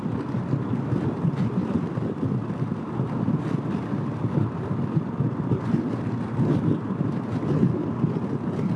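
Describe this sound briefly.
Steady wind and road rush from a 2015 Honda PCX150 scooter at highway speed, heard through a handlebar-mounted camera's microphone.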